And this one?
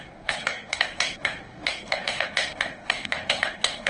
Pressing the Button of a Mosquito Killer Racquet
Sound of pressing the push button switch of a mosquito racquet. Recorded using Xiaomi 11 Lite NE. Removed noise in Audacity.
Recorded by Joseph
button, click, item, mosquito-bat, press, push, racquet, short, switch, tech